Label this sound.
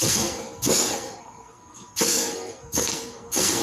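laser engraver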